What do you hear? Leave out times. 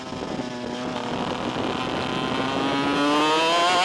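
Onboard sound of a superkart's DEA 250cc two-stroke engine at full throttle, its pitch climbing through the gears with several upshifts.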